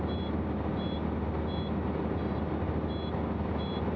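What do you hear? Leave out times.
Single piston engine and propeller of a light aircraft running steadily, heard inside the cockpit as a loud drone.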